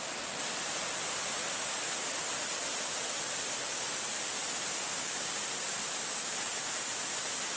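Water spilling over the long weirs of a sand filter's overflow troughs and falling into the filter bed below, a steady rushing like a small waterfall. Near the end it gives way to a lower, steady machine hum.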